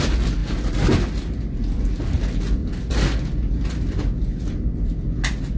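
A low steady hum with a few scattered rustles and knocks, the loudest about half a second in.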